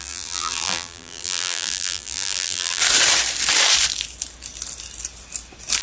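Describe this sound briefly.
Hand carving gouge cutting into a woodblock.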